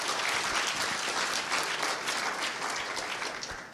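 An audience applauding at the end of a talk: a steady patter of many hands clapping that dies away over the last second or so.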